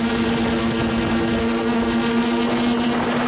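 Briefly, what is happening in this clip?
A quadcopter's four 880Kv brushless motors spinning 9-inch propellers in flight, heard up close from on board: a steady buzzing hum made of a few held tones over rushing air noise.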